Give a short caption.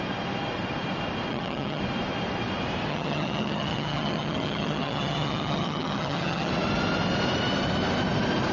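CRH2A high-speed electric multiple unit pulling out and accelerating.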